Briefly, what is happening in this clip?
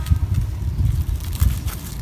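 Crisp crackling and scraping as bamboo sticks break and peel the charred, crusted skin off fire-grilled fish.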